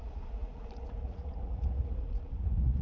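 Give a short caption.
Wind buffeting the camera microphone.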